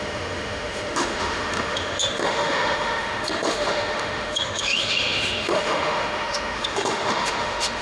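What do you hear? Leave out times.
Tennis rally on an indoor hard court.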